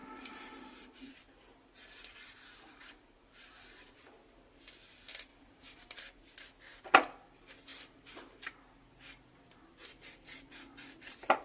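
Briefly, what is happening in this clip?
Kitchen knife stripping the fibrous skin off taro stalks in long strips: faint, repeated scraping and rubbing of the blade along the stalk.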